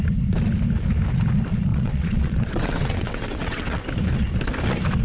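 Mountain bike rattling and clattering over rough, square-edged rock at speed, with a rapid run of knocks from the tyres and frame hitting rock. Heavy wind rumble on the microphone runs underneath.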